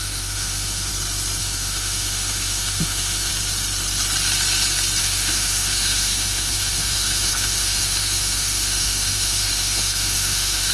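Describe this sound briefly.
Thin-sliced meat sizzling in a hot electric pot.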